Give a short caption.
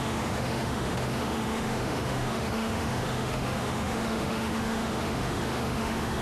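Blade 360 CFX electric RC helicopter in flight, heard from its onboard camera: a loud, steady hum from the motor and rotor, with rushing wind noise over the microphone.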